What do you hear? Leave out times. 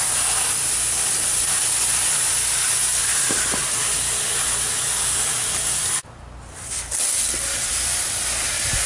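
Steady hiss of water jets spraying from a garden-hose-fed PVC pipe underbody washer.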